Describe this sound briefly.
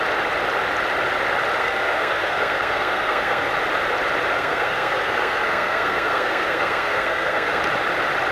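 Steady rushing of a stream.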